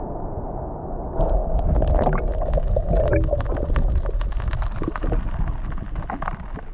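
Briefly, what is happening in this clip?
Muffled rushing and gurgling of water heard by an underwater camera as it moves through the sea, with scattered clicks and crackles.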